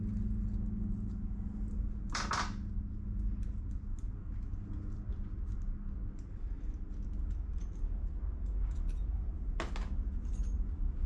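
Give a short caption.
Light metallic clicks and clinks of hand tools and small steel parts at the front of a Ford crossflow engine block as the camshaft thrust plate is taken off.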